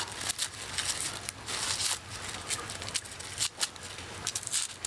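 Dry, papery garlic skins crackling and rustling in many short irregular snaps as cloves are peeled by hand, over a low steady hum.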